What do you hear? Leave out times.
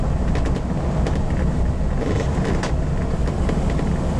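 Steady rush of air around a glider's cockpit in flight, a loud low rumble with occasional light clicks and knocks.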